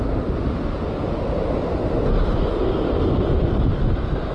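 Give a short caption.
Ocean surf breaking and washing up a sandy beach, swelling and easing in long surges, with wind buffeting the microphone.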